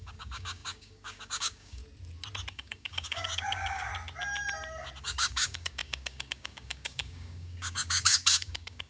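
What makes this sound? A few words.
woodpecker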